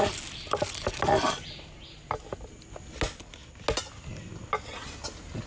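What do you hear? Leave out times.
Large kitchen knife chopping green chillies and garlic on a wooden cutting board: unhurried, irregular knocks of the blade striking the board.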